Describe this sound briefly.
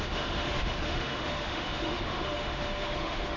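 Ultra Heavy-lift Amphibious Connector prototype, a tracked amphibious vehicle, crawling past close by. Its engine runs with a steady deep hum while its large track pads clatter and rattle over the ground.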